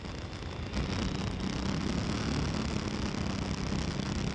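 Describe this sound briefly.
Motorcycle engine running as the bike rides through bends, its pitch dipping and climbing a few times with throttle and gear changes, over wind rushing past the microphone.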